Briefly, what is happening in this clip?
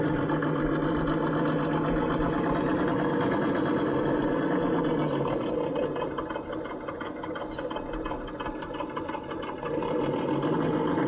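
1:10-scale RC crawler's electric motor and gear drive whining, the pitch rising and falling with the throttle as it crawls over rocks.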